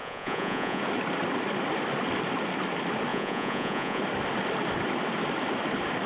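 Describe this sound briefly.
Mountain stream water rushing and splashing over rocks in small cascades, a steady rush.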